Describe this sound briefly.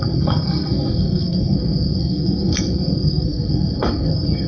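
Crickets or similar insects keep up a steady high drone.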